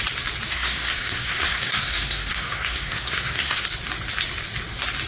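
Pork belly slices and kimchi sizzling in a ridged grill pan: a steady frying hiss with frequent small crackling pops.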